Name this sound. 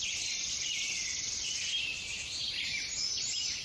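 insects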